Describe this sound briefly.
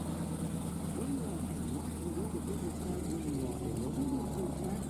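A biplane's radial engine running at a steady low idle while the plane taxis, propeller turning.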